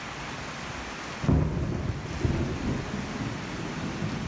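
Heavy rain hissing steadily on the road and shelter roof. About one and a half seconds in, a sudden loud low rumble of thunder breaks in and rolls on.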